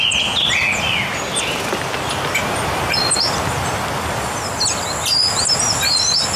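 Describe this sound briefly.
Forest ambience.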